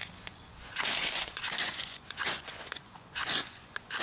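Steel knife spine scraped hard down a ferrocerium rod, throwing sparks into wood-shaving tinder to light a fire: a series of short, sharp rasps, about one a second.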